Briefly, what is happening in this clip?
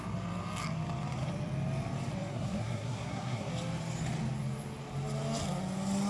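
A pack of race cars going by on a road course, many engines at high revs, their pitch rising and falling as the cars pass, brake and accelerate.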